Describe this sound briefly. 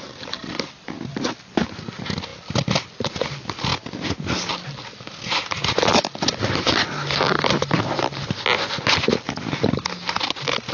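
Handling noise: irregular rustling, crackling and scraping as the phone's microphone rubs against whatever is covering it.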